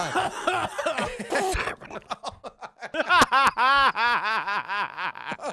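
Men laughing hard and helplessly. The laughter comes in quick repeated pulses and is loudest in the second half.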